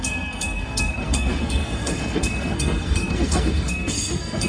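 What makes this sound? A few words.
level crossing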